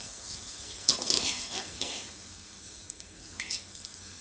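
Nylon sev (fine gram-flour noodles) deep-frying in hot oil in a wok: a faint, steady sizzle with a few brief louder spurts about a second in and again near the end.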